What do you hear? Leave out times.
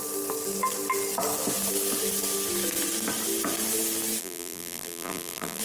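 Chopped onion and pounded lard sizzling in olive oil in a frying pan, with a spatula stirring and knocking against the pan in scattered clicks.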